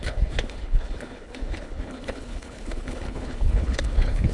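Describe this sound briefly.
Mountain bike ridden over a rocky trail: rumble of air buffeting the camera microphone, with tyres and bike frame rattling and knocking over rock.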